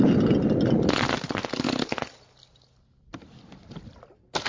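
Glass beer bottles rolling down a wooden plank with a low rumble, then crashing and shattering; the loudest part is a burst of breaking, crackling glass about a second in that lasts about a second. A sharp impact comes near the end.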